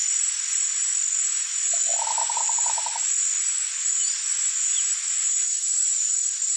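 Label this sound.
ibis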